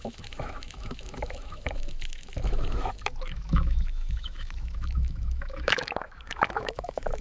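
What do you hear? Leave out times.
Underwater water noise with gurgling, heard from below the surface.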